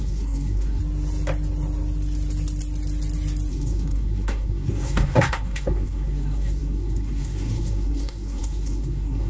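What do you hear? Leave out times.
Hands working soft dough in a plastic mixing bowl, with a few short, light knocks of the bowl and tray on the worktop, over a steady low hum.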